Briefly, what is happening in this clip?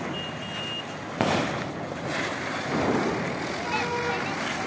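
Ground firework fountains burning, a steady hissing rush of spraying sparks, with a few sudden pops.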